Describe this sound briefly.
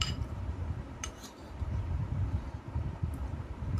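Eating sounds.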